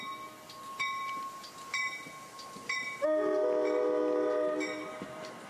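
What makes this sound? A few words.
crossing bell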